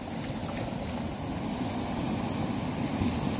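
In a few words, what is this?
waves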